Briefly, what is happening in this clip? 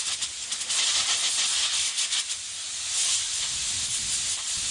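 Compressed air hissing from a trigger air blow gun, blowing grime off a wire-brushed spark plug.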